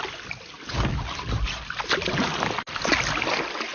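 Kayak paddle strokes: the blades dip and splash in shallow river water, with dripping between strokes. There is a low rumble about a second in.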